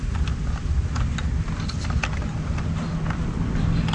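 Scattered light clicks and rattles of e-bike wiring and plastic connectors being handled and shifted in the frame's battery compartment. A low steady hum comes in about three seconds in.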